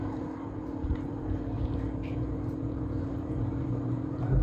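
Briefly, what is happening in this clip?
Cake batter being stirred in a bowl as milk is added a little at a time.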